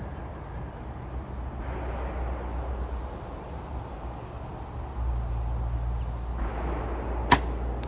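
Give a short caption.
A compound bow shot.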